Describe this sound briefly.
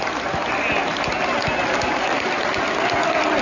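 A football crowd in a stadium stand applauding.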